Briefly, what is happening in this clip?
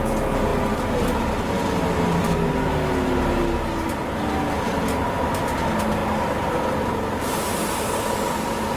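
Scania N230UD double-decker bus heard from inside on the move.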